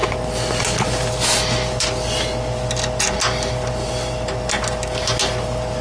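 Irregular clicks and light knocks, about a dozen, of a laser tube's mounting bracket being handled and fitted back on around the glass tube, over a steady hum.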